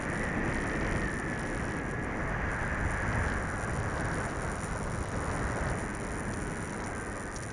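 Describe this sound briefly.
Onboard recording of an FPV-Raptor 1600 foam model plane in flight: a steady rush of wind buffeting the camera's microphone together with the electric motor and propeller, the propeller slightly out of balance.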